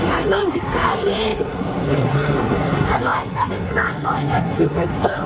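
Wordless squealing and wailing voices, high and sliding up and down in pitch, over a constant outdoor rumble. A steady low drone comes in about two seconds in and lasts about three seconds.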